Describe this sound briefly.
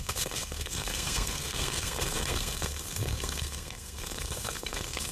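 Reformed blocks of iron oxide powder and cornstarch being crushed and crumbled: a continuous crisp crunching full of small crackles that swells and eases in waves.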